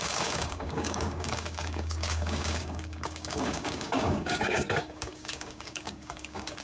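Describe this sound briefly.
Dense crackling and clicking of a plastic flower sleeve being handled beside a glass vase.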